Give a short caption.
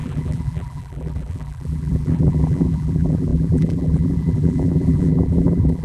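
Wind buffeting the microphone.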